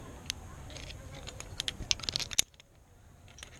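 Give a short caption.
Via ferrata lanyard carabiners clicking and clinking against the steel safety cable as they are moved and re-clipped: faint, scattered sharp metallic clicks, coming in two quick clusters.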